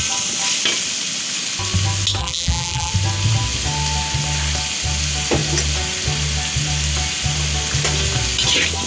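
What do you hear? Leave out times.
Metal spatula stirring and scraping chicken pieces, potatoes and spices around a frying pan, with irregular scrapes and clacks over a steady sizzle of frying.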